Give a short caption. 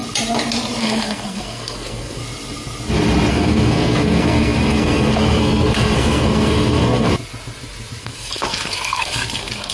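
Kitchen sounds of food being made: utensils clinking and stirring in a pan, in several short clips joined together, with sudden jumps in loudness between them.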